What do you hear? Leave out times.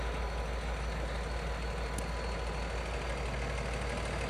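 Norfolk Southern diesel-electric locomotives running as a freight train approaches, a steady low engine rumble.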